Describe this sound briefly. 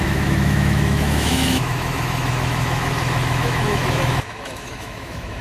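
Fire truck's engine running steadily, a low hum.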